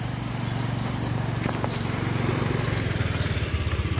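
Small motor scooter engine running at low speed, a steady low engine note.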